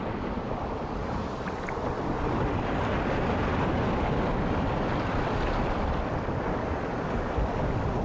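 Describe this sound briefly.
Ocean surf: waves breaking and washing in.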